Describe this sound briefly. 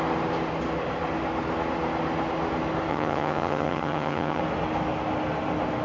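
JR 185 series electric train running, heard from the vestibule of its motor car MoHa 184.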